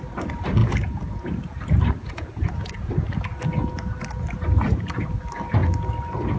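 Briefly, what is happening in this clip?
Wind buffeting the microphone in irregular gusts over water noise aboard a small wooden motor yacht. Under it a faint, steady ringing tone from a brass singing bowl holds throughout.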